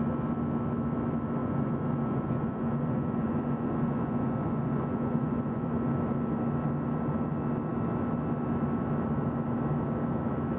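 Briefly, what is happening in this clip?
Steady cabin noise inside an Airbus A320-214 in flight, heard over the wing: its CFM56 turbofan engines and the airflow make an even rush with a steady low hum and a fainter high tone.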